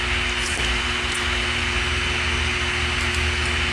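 Steady room noise: an even hiss with a low, steady hum beneath it, and a few faint clicks scattered through.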